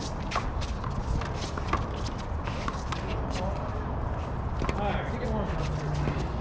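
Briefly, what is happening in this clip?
Small rubber handball being hit by gloved hands and smacking off concrete walls during a rally: a run of sharp smacks at irregular intervals over a steady low rumble.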